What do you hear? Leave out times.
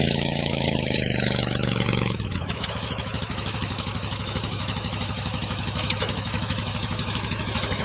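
Lifted gas golf cart's engine running, its pitch rising and falling several times as the cart is driven through brush.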